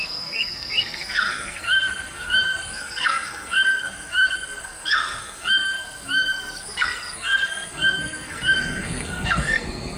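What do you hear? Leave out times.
Recorded wild toucan calls played one species after another.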